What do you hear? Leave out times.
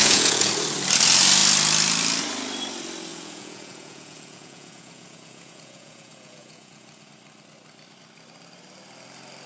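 Go-kart's 18 hp Briggs & Stratton engine running, its pitch rising and falling as the kart is driven.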